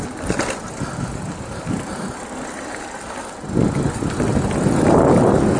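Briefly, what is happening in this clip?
Mountain bike riding over a dirt single-track trail.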